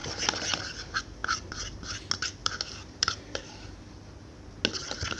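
A spoon stirring a sticky mix of PVA glue, shaving cream and borax solution in a small ceramic bowl: quick, irregular scrapes and taps of the spoon against the bowl, with a short lull about four seconds in.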